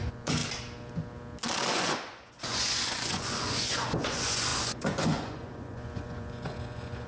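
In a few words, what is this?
auger bit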